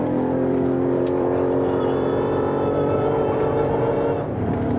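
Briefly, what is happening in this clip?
BMW M5's twin-turbo V8 heard from inside the cabin on a fast lap of a race circuit, revving up hard and dropping back under braking several times. A passenger's voice cries out over it now and then.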